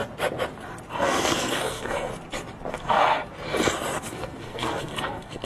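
Close-miked eating sounds: sucking and slurping at a piece of spicy sauced meat, with rasping, breath-like swells and wet mouth clicks.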